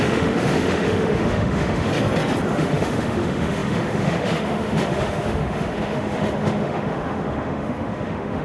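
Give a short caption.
Freight train of intermodal container wagons rolling past, wheels clattering over the rail joints.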